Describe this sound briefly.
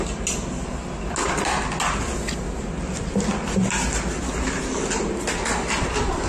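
Handling noise.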